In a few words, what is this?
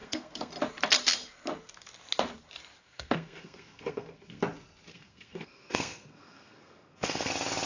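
drill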